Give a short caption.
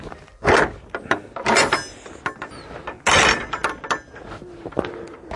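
A wooden field gate being handled and shut.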